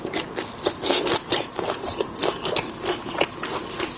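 Close-miked eating of soy-sauce-marinated raw shrimp: sucking and chewing the soft flesh with many irregular sharp wet clicks and smacks. Near the end, hands pull a whole shrimp apart, its shell cracking.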